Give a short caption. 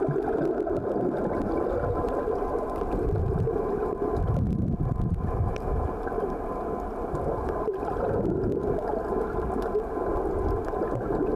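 Muffled underwater noise picked up by a camera in its housing.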